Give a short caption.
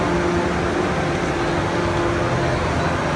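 Steady mechanical hum with a few low steady tones held throughout, over a constant noisy rush.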